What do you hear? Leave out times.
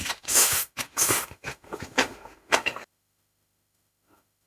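Close-miked chewing of a full mouthful of spicy stir-fried noodles: wet, crunchy clicking chews that come in bursts.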